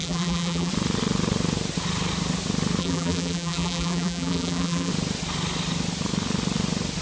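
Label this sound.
cat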